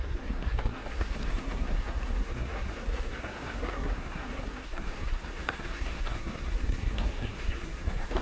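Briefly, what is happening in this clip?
A mountain bike rattling and clattering over a rough dirt singletrack, with wind buffeting the microphone as a loud, continuous low rumble.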